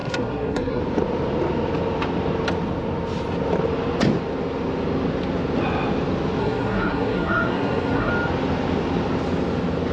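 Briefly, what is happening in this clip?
Steady hum of an idling truck, with light clicks and knocks as gear is handled in the tractor's side storage box.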